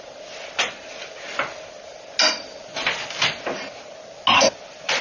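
Clothes hangers with metal hooks clicking and knocking against each other and the wardrobe rail as clothes are hung up: a run of short, irregular clacks, the loudest a double knock about four and a half seconds in.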